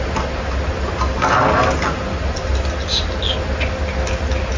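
Die-cast Hot Wheels toy car and its plastic blister packaging being handled on a table: a brief rustle about one and a half seconds in, then a few light clicks.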